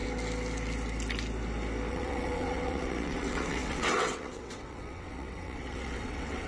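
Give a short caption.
Mecalac 11MWR wheeled excavator's diesel engine running steadily under load while its hydraulics work the arm, digging rock and swinging to the tipper truck.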